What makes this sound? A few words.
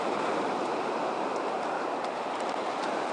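surf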